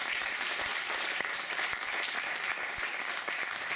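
Audience applauding: many hands clapping in a steady, even spread.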